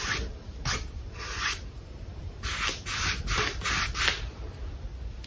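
A paintbrush sweeping back and forth across a stretched canvas with acrylic paint: a string of about ten short, soft swishes, coming quickest between about two and a half and four seconds in, then dying away near the end.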